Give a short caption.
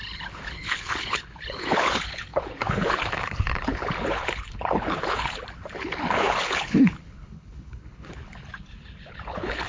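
Legs wading through shallow marsh water.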